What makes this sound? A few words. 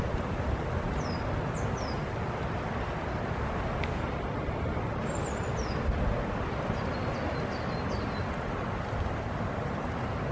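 steam vent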